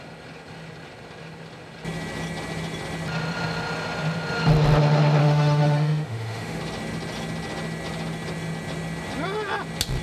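Metal lathe running, its three-jaw chuck spinning with the cutting tool at the work, over a steady machine hum. It gets louder about two seconds in and is loudest for just over a second midway through. A sharp click comes near the end, as the chuck has stopped.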